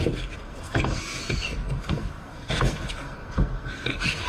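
Light plastic clicks, taps and rubbing from hands working a return spring into a plastic accelerator pedal sensor housing, a few separate clicks a second or so apart.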